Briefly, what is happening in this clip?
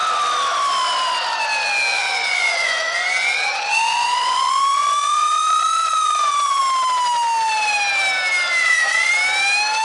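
Wailing siren.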